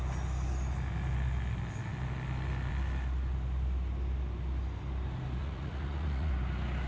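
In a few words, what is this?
diesel train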